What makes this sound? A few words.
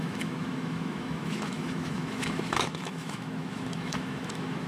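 plastic packaging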